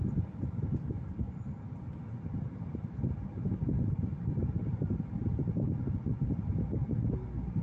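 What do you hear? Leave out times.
Car cabin noise while creeping forward in slow traffic.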